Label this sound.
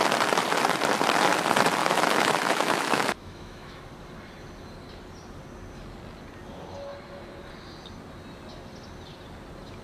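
rain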